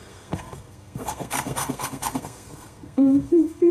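Hands kneading and pressing soft potato gnocchi dough on a floured benchtop: a quick run of soft rubbing, scraping strokes. Near the end a woman hums a few notes.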